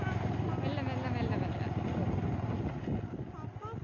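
Motorcycle engine running with road and wind noise while riding. Near the end the engine slows to a slower, pulsing beat and gets quieter, as when the bike eases off.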